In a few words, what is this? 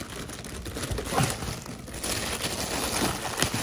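plastic bag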